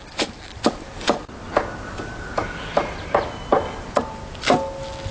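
Knife chopping fresh herbs on a wooden cutting board: sharp knocks of the blade on the wood, about two a second.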